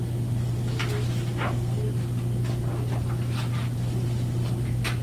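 Paper rustling as a page of a hardcover picture book is turned, heard as a few faint short rustles and ticks over a steady low hum.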